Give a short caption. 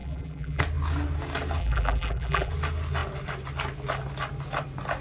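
Silicone whisk beating pancake batter in a bowl.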